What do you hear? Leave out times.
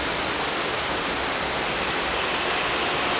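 Steady rushing of flowing river water.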